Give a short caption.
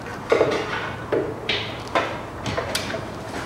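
Hand ratchet wrench clicking in short irregular runs while the steering-rack mounting bolts are tightened.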